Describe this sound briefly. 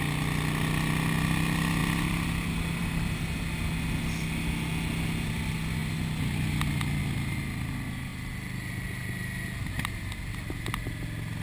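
Cruiser motorcycle engine running under way from the rider's seat, with wind rush.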